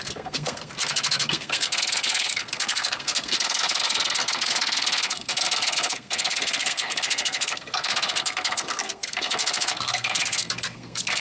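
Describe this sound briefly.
Socket ratchet clicking in long runs of rapid clicks, broken by a few brief pauses, as bolts are backed out of the axle plates that hold a motorcycle frame to a steel jig.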